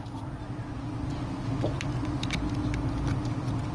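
A steady low hum, growing slightly louder, with a few faint light clicks as the cracked phone is handled.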